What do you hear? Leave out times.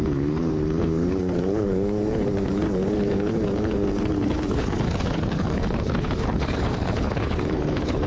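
Turbocharged off-road buggy engine running under way, its note wavering with the throttle.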